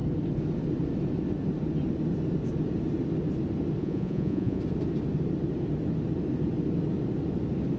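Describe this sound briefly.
Cabin noise of an Airbus A321-200 in cruise, heard from a window seat: a steady, deep rush of engine drone and airflow that does not change.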